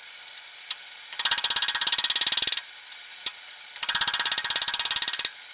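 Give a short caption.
A carving tool gouging flutes along a cherry-wood citrus reamer.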